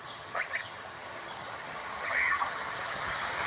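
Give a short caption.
Domestic geese honking in a few short calls.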